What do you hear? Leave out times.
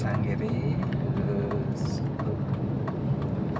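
Steady low hum of a car's engine and tyres heard from inside the cabin while driving, with a few light clicks. Faint voices come and go.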